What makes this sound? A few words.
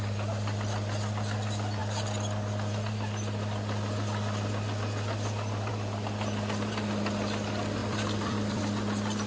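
diesel engine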